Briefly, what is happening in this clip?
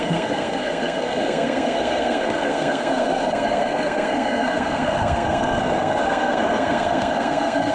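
Underwater sound on a scuba dive.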